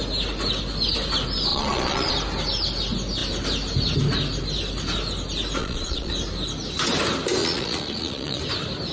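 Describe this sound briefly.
Many baby chicks peeping continuously.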